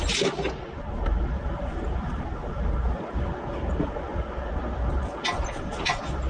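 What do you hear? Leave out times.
Heavy diesel machinery running steadily with a deep rumble, with scattered metallic clanks and scrapes coming and going.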